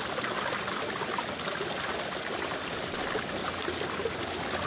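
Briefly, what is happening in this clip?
Aquarium water trickling and bubbling steadily, the running water of a tank's filter and aeration.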